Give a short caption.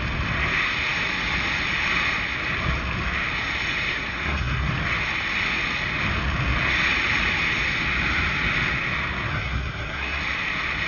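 Wind rushing over a helmet camera's microphone during a descent under an open parachute canopy.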